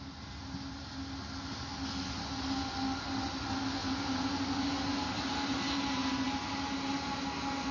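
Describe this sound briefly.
Diesel freight locomotives approaching and passing close by: a steady engine hum with several held tones over a rumble.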